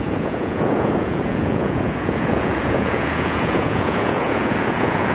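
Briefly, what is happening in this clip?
Steady rush of wind over a moving camera's microphone on a road ride, mixed with the noise of traffic passing on wet tarmac.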